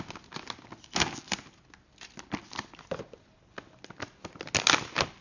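Foil-lined plastic snack pouch crinkling and tearing as it is pulled open by hand, in irregular bursts of rustling, loudest near the end.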